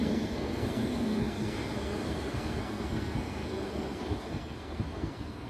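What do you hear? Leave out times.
District Line S7 Stock Underground train pulling away from the platform. Its traction motors give a whine that climbs steadily in pitch as it accelerates, and the wheels click over rail joints. The sound fades as the train leaves.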